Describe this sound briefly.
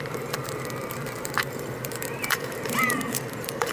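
Scattered sharp clicks and taps of small metal hardware and tools against a plastic control box on a workbench, as toggle switches and controls are fitted back into the panel. The clicks come singly and at irregular intervals, with near silence between them.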